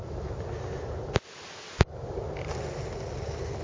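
Steady low outdoor rumble with two sharp clicks, the first about a third of the way in and the second about half a second later, with a duller, quieter stretch between them.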